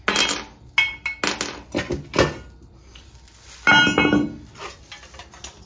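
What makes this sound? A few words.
impact wrench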